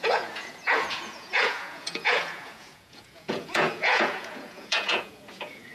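A dog barking in a run of short, loud barks, with a single sharp crack about three and a half seconds in.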